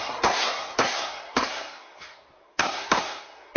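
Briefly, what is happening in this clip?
Gunshots from a competitor firing a timed IPSC course of fire: about nine shots in quick succession, several as fast pairs, each ringing out and fading.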